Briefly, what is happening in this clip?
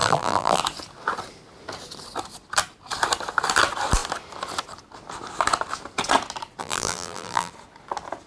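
Thin clear plastic blister packaging crinkling and crackling in the hands as an action figure is worked out of it, with many sharp snaps.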